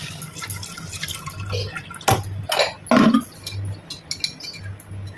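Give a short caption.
An aluminium pressure cooker being handled: metal knocks and clinks, with stretches of dripping, splashing water as the soaked chickpeas in it are readied.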